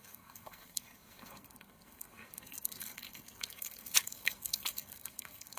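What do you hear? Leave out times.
Water dripping and splashing from a hand net full of molly fish as it is swept through a shallow tank and lifted out.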